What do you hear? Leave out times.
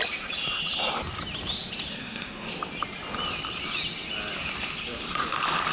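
Small songbirds singing and chirping.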